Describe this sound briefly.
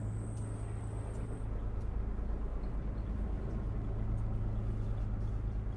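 Steady low drone of a houseboat's engine, heard from inside a cabin.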